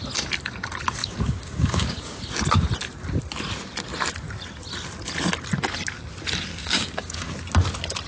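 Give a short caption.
Horse biting and chewing watermelon: a run of wet crunches and clicks, with three louder sharp knocks spread through.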